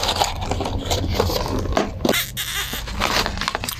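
Food packaging being handled: a clear plastic takeaway container and foil wrapper rustling and crinkling, with a few sharp plastic clicks, the loudest two about two seconds in.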